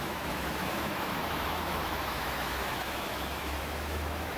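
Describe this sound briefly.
Street traffic with Hong Kong double-decker trams running on their rails among buses.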